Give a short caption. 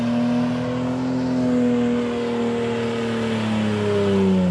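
A car doing a skid: its engine held at high revs while the tyres spin and squeal.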